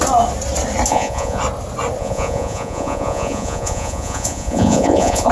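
A large bully-breed dog panting as it moves about, with a louder stretch of sound near the end.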